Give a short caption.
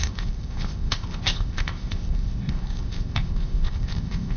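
Scattered light metallic clicks and clinks of hand tools and timing-chain parts being handled on an engine, irregular rather than rhythmic.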